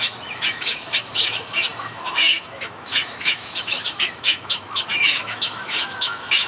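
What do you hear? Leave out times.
Great egret chicks begging at the nest.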